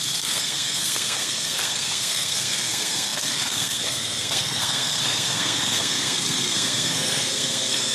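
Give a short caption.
A steady, high-pitched drone of insects with no break, plus a few light crackles of dry leaf litter.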